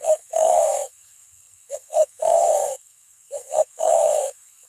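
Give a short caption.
Spotted dove cooing in the rapid, closely repeated 'tekanan' (pressure) call used to lure wild doves.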